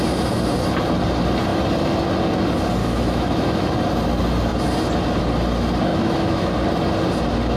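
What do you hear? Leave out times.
JCB 3DX backhoe loader's four-cylinder diesel engine running steadily under load while the backhoe arm digs in wet mud, with a few short knocks scattered through.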